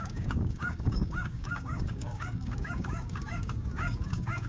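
Horse-drawn carriage rolling along a concrete street: steady low rumble of wheels and hooves, overlaid by a rapid run of short, high chirping or yapping calls, about three a second.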